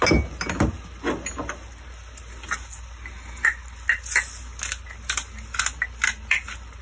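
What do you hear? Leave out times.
Diced chicken sizzling in an oiled frying pan.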